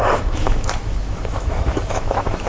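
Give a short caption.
Close-miked eating sounds: a person chewing mouthfuls of rice and dal eaten by hand, with irregular wet smacks and clicks, and fingers mixing rice on a steel plate.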